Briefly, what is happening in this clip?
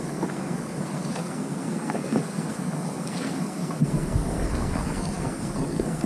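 Kayak paddle strokes: the blades dip and splash with water dripping off them, over wind on the microphone.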